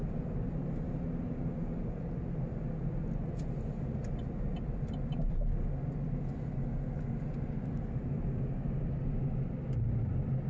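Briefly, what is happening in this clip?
A car driving along a highway, heard from inside the cabin: a steady low rumble of tyres and engine.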